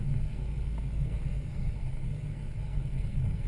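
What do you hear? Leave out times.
Toyota Land Cruiser FZJ80's straight-six engine running low and steady as the truck crawls a trail, with a few scattered knocks and clunks over the rough ground.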